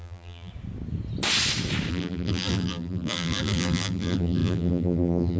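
.223 rifle shot striking a steel Chubb Battleship padlock hung on chains: a sharp crack about a second in. A run of metallic rattles follows as the lock and chains swing.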